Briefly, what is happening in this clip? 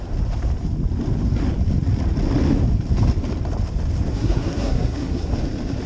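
Wind buffeting the microphone of a camera carried downhill at skiing speed: a steady, loud low rush. Now and then the edges scrape and hiss on packed snow through the turns.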